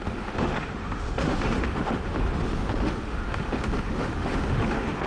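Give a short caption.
Mountain bike riding fast down a trail.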